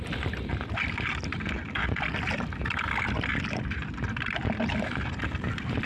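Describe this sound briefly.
Shallow seawater sloshing and splashing, with many small irregular splashes and trickles, as when wading or working through water at the shore.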